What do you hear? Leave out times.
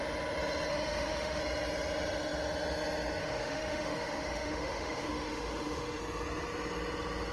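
Model Class 55 Deltic diesel locomotive's sound decoder playing a steady diesel engine drone through its speaker as the locomotive runs along the layout.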